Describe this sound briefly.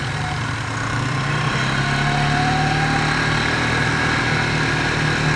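Quad bike (ATV) engine running steadily under way, with a continuous low drone that grows gradually louder.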